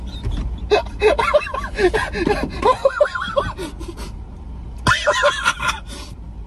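Two men laughing hard: high-pitched, breathless fits of laughter that break off and start again sharply, with squeals around five seconds in and again near the end.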